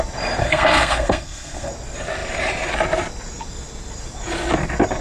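Handling noise from a rough block of cocobolo wood being turned over in the hand above a wooden bench: a few light knocks and some soft rustling. Faint insects chirp in the background.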